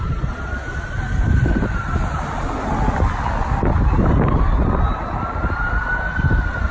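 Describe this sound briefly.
Emergency-vehicle siren wailing.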